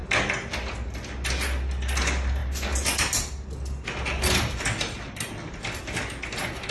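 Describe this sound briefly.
Irregular metal clicks, knocks and scraping as a steel lift-motor tube is held to ceiling strut channel and its bolts are turned in by hand.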